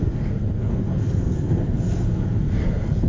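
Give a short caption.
Wind buffeting the microphone over water rushing along the hull of a small open boat under way.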